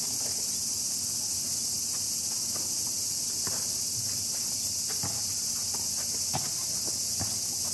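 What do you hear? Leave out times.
A steady, high-pitched chorus of insects runs throughout, over scattered thuds of a basketball bouncing on an asphalt court, shoe scuffs and a few brief shouts from players.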